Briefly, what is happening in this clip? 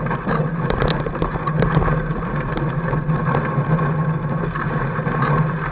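Fat bike tyre rolling over packed snow: a steady, loud drone from the tread, with many sharp clicks and rattles scattered through it.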